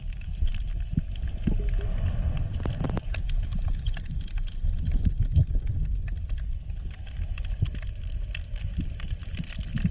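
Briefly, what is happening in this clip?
Underwater sound heard through a camera housing.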